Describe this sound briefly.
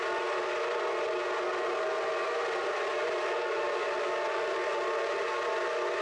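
Steam whistles of the coupled Shay and Climax geared locomotives blowing together in one long, steady chord of several tones.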